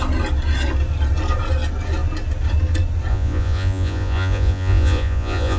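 Metal ladle stirring a thin soy-based glaze with sesame seeds in a non-stick frying pan: irregular light clicks and scrapes of metal against the pan, with one sharp knock at the start, over a steady low hum.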